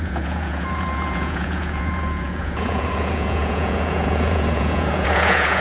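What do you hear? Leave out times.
Bobcat compact track loader's diesel engine running steadily, its backup alarm beeping in two short runs.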